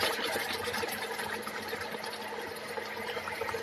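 Mustard fish curry simmering in a pan on an induction cooktop: a soft, steady bubbling and crackle, under a faint steady hum.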